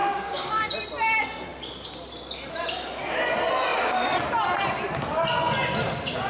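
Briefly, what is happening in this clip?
Live basketball game sounds on a hardwood gym court: the ball bouncing and sneakers squeaking in short sharp chirps, with voices in the echoing hall.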